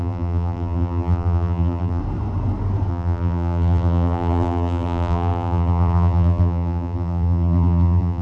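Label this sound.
road traffic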